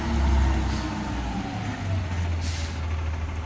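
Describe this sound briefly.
Garbage truck's diesel engine running, its pitch rising and falling several times.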